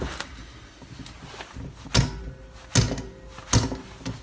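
Three sharp knocks about a second apart from hand tools on the carburettor's top-cover screws, with a short metallic ring after the later two, amid quieter handling of the carb body.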